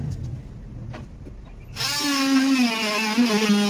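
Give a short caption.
Handheld electric power tool working a plywood sheet.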